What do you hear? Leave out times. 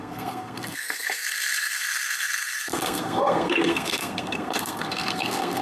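Iced coffee with ice cubes being swirled and stirred in a glass mason jar: liquid sloshing and ice clinking against the glass.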